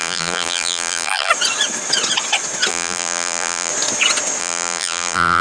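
Fast-forwarded background sound: scattered short clicks and chirpy noises, thickest in the first half, over a steady high whine. Near the end it cuts abruptly to a steadier, lower hum.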